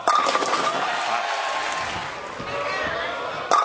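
A bowling ball crashing into the pins: a sudden clatter about a quarter second in, and again near the end, with voices rising after each crash.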